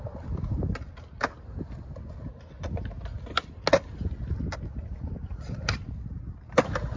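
Skateboard wheels rolling on smooth concrete, a steady low rumble. Several sharp clacks of the board striking the concrete cut through it, the loudest about three and a half seconds in and another about six and a half seconds in.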